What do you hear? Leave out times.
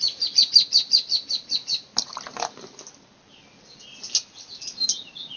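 Small birds chirping and twittering in short bursts.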